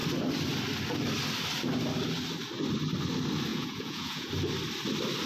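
Potatoes pouring out of a bulk bag's bottom spout onto a heap in a trailer: a steady, dense rumbling clatter of tubers tumbling over each other.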